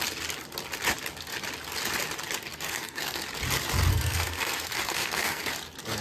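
Clear plastic wrapping crinkling and rustling as it is pulled off a laptop power adapter and cord. A dull low thump comes about three and a half seconds in.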